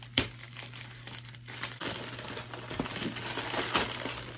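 White plastic poly mailer bag crinkling as it is handled and pulled open, with a sharp snap about half a second in. The crinkling grows denser and louder from about two seconds in.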